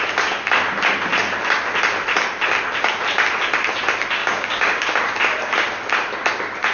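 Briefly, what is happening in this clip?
Audience applauding: many hands clapping steadily.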